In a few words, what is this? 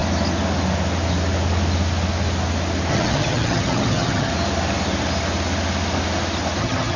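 diesel locomotive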